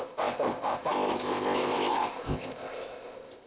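Score-and-snap scoring tool being drawn along a 12 mm Hardiebacker cement board: a few short scraping strokes, then one longer, louder stroke lasting a little over a second, with a soft knock after it. These are repeated scoring passes to cut a groove deep enough to snap the board.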